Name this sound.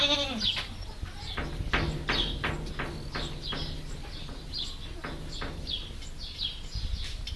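goat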